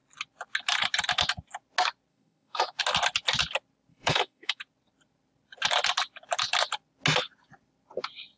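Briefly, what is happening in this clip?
Computer keyboard typing.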